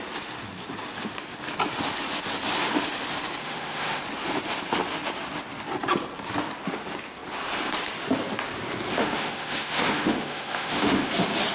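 Plastic packaging and bubble wrap rustling and crinkling while cardboard box flaps and foam packing are handled during unboxing, with scattered small knocks and clicks that come thicker near the end.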